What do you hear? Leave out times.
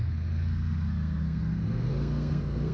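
Polaris Sportsman 850 XP ATV's twin-cylinder engine, heard from the rider's seat, revving up and easing off again and again with the throttle as it is ridden along a trail.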